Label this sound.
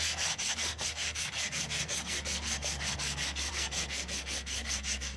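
sandpaper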